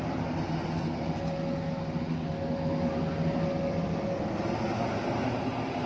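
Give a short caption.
Yanmar YH7120 rice combine harvester running steadily while cutting and threshing standing rice: engine and threshing machinery at work, loud and continuous.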